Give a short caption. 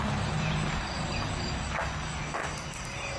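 Insects chirping steadily in a high pitch.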